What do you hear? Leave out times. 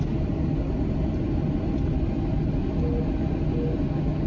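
Steady low rumble inside the cabin of an Airbus A320 taxiing, its jet engines at idle, with a faint steady hum over it.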